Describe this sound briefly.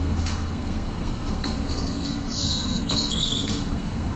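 A small bird chirping.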